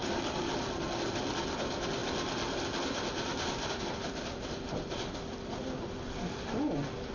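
Plastic pouch of baking mix crinkling and rustling as it is pulled open and shaken out over a glass mixing bowl, a busy run of rapid crackles.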